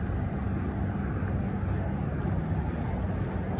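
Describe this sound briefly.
Steady outdoor rumble of distant road traffic.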